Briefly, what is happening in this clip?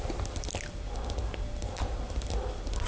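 Long fingernails tapping and scratching on a hard floor in quick, irregular clicks, mixed with close-up wet mouth sounds.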